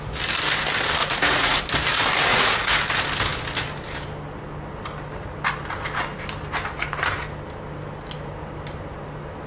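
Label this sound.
paper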